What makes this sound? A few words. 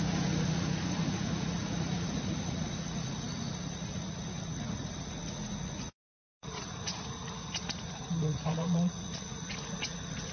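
insect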